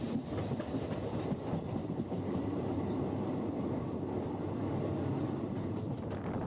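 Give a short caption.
Indian Railways passenger train running, heard from on board: a steady rumble of coach wheels on the rails with clickety-clack.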